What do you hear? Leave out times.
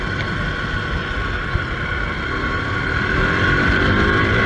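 A vehicle driving in traffic.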